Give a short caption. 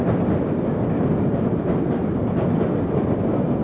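VIA Rail's The Canadian passenger train rolling across a trestle bridge.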